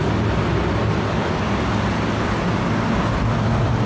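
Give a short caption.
Walk-in cool room's Buffalo Trident evaporator fans running: a steady rush of air with a constant low hum.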